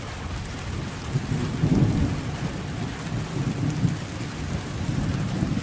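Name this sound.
thunderstorm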